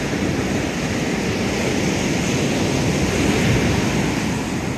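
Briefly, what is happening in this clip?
Ocean surf breaking on a sandy beach.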